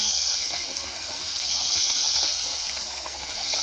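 Steady high hiss of outdoor background noise, with the drawn-out end of a spoken 'yeah' in the first moment.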